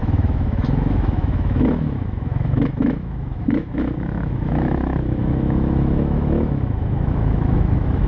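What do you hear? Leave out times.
Dirt bike engine running while the bike is ridden over rough trail.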